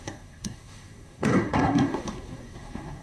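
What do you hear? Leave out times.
Small steel parts of a Zenitco RP-1 charging handle, a hex key and an AK-74M bolt carrier clicking and knocking against each other and the tabletop as the handle is assembled. These are a few scattered knocks.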